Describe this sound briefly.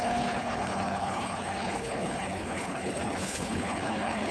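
Diesel-hauled freight train passing.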